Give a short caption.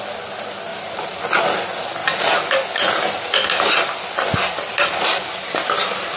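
A spoon stirring mutton in a cooking pot: irregular clinks and scrapes against the pot over a soft sizzle as the meat cooks down in its own juices.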